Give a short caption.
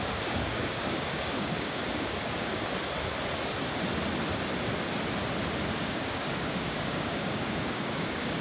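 Khone Phapheng Falls on the Mekong: a steady rush of heavy white water pouring over wide rock cascades.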